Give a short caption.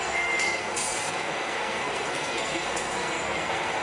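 Reversing beeper of a radio-controlled truck's sound unit.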